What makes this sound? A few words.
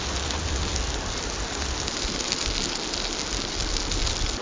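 frying pan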